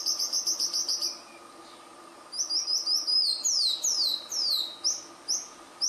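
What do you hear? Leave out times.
Northern mockingbird singing: a long string of varied phrases, some high and some lower, each a rapid run of notes repeated several times before it switches to a new one.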